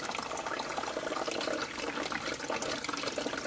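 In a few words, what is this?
pouring water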